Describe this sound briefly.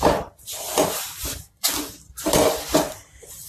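A spatula scraping and stirring through roasted sesame seeds and hot jaggery syrup in a metal kadhai, mixing the seeds into the syrup.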